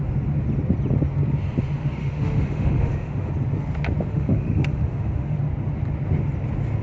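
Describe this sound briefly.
Car cabin noise while driving slowly: a steady low engine and tyre drone heard from inside the car.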